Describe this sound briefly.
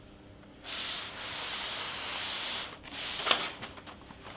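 Cricut EasyPress heat press slid back and forth over a Teflon sheet on a sweatshirt, pressing iron-on heat transfer vinyl down.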